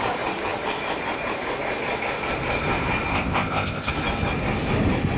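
Steady high-pitched mechanical whine with a light rattle, from machinery at a construction site. A brief low rumble comes near the end.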